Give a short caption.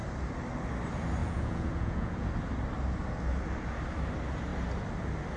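Road traffic noise: a steady rumble of cars and other vehicles passing through an intersection.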